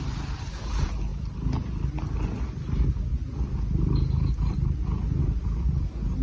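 Domestic tabby cat purring faintly, a low pulsing rumble that grows stronger in the second half. A brief rustle near the start.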